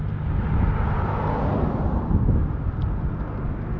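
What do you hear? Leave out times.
Cars passing on the adjacent road: three swells of tyre and engine noise that rise and fade, the first carrying a steady low engine hum, over a low rumble of wind on the bicycle-mounted microphone.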